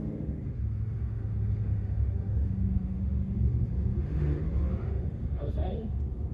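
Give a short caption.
Vehicle engines driving off a car meet.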